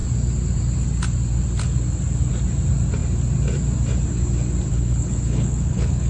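Steady high-pitched drone of insects singing, over a steady low hum, with a few faint clicks.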